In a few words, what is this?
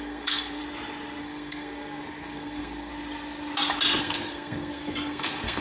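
cattle chute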